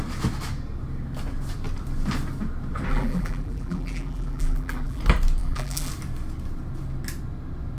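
A cardboard trading-card hobby box being handled on a glass counter: scattered light taps, slides and rustles, with one louder knock about five seconds in as it is moved.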